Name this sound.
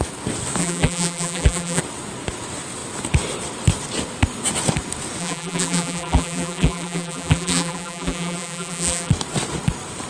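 touchscreen taps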